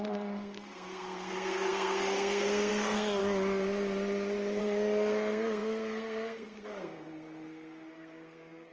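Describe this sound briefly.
Peugeot 106 hill-climb car's four-cylinder engine pulling hard at high revs, its pitch holding steady for long stretches.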